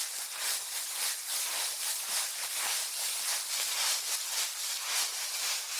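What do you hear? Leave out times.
Footsteps crunching and rustling through a thick layer of dry fallen leaves at a steady walking pace, each step a crisp crackle.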